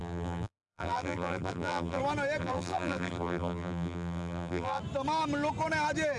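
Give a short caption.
A man speaking into reporters' microphones over a steady low background hum.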